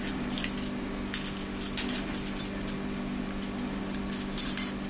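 Steel bicycle spokes clinking and jingling against a hub's flanges as they are threaded one by one through the flange holes: irregular light metallic clicks, busier in the second half.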